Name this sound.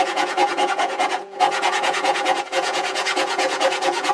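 handsaw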